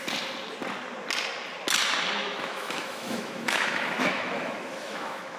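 Hockey goalie's skate blades scraping the ice in about four sharp bursts of hiss as he pushes across the crease and drops to his pads, with dull thuds among them. The loudest scrape, a little over one and a half seconds in, starts with a knock.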